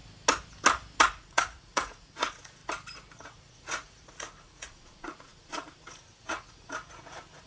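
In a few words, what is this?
knocking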